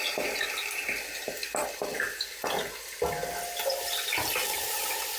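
Chopped red onions sizzling in hot oil in a pot, with a wooden spoon knocking and scraping against the pot as they are stirred. The sizzle slowly dies down.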